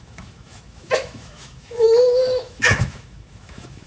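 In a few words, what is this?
voice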